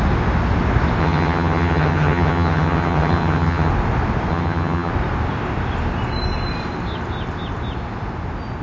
VEHMisc glass recycling truck 2022-07-04 TK SASSMKH8020
A glass recycling truck arrives, dumps a lot of glass into the truck, and then pulls away.
Microphones: Sennheiser MKH 8020 in SASS
Recorder: Zaxcom Maaxx